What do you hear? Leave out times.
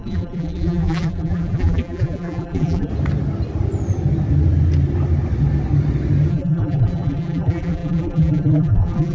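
Neighbourhood street ambience: a steady low rumble of traffic and motor vehicles, with a few short high chirps and faint distant voices.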